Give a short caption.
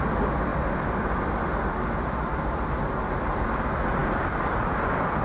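Heavy diesel equipment running steadily at a rail site.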